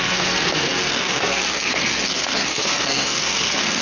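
Sausages sizzling on a grill grate, with a few light clicks of a fork on the grill.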